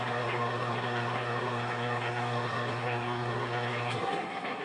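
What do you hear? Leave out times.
Metal lathe running with its chuck spinning while a high-speed steel boring bar takes a light cut inside the part, a steady machine hum with a higher whine.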